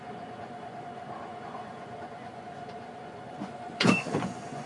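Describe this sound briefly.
Steady hum of a city bus idling, heard from inside.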